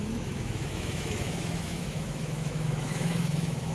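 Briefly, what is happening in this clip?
Street traffic: a motor vehicle engine running close by.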